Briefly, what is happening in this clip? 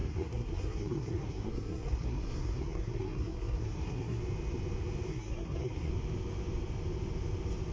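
Steady running noise of a TER regional train heard from inside the passenger carriage while it travels, a low even noise with no breaks.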